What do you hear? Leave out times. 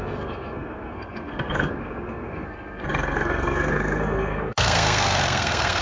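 Ford farm tractor engine running as the hydraulic tipping trailer dumps sand, revving up in three swells.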